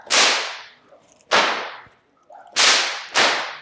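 A whip cracking four times, alternating overhead and reverse overhead cracks with spins between them (the helicopter pattern). Sharp, loud cracks about a second and a quarter apart, the last two closer together.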